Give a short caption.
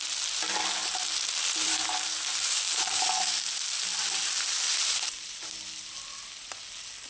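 Meat, onions and peppers sizzling on a hot round steel griddle.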